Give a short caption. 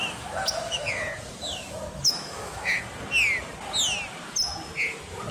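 Green-winged saltator (trinca-ferro) birdsong.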